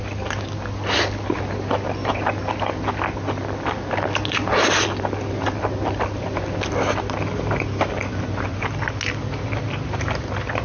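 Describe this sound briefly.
Close-miked chewing of spicy fried flat rice noodles (kwetiau goreng).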